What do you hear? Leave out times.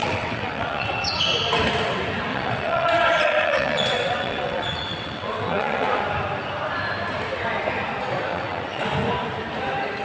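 Badminton rallies in a large indoor hall: irregular sharp racket hits on shuttlecocks from this and neighbouring courts, short shoe squeaks on the court floor, and players' voices carrying through the hall.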